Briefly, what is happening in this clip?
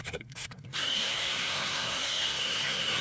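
Cordless drill spinning a soft abrasive bit against the rusty splined end of a driveshaft, scrubbing off surface rust.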